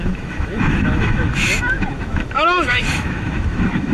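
Indistinct voices with a short, higher-pitched call about two and a half seconds in, over light wind noise on the microphone.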